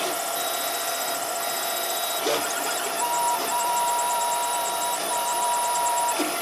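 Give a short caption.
Protomaker Black Sprint FDM 3D printer running a print: its stepper motors whine steadily as the nozzle carriage moves, with short tones that switch on and off as it changes moves.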